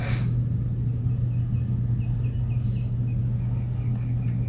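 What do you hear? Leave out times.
Steady low hum of room noise, with a few soft swishes as an oil-paint brush works on the palette and canvas.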